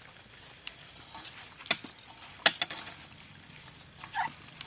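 Raw chicken wings and chopped chili being tossed by gloved hands in a stainless steel bowl: soft handling noises with scattered sharp clicks, the two loudest around two seconds and just under three seconds in. A short squeak comes about four and a half seconds in.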